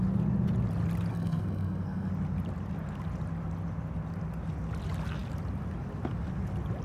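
A motor hums steadily at a low pitch, with light splashing where a stingray stirs the shallow water, and one sharp click near the end.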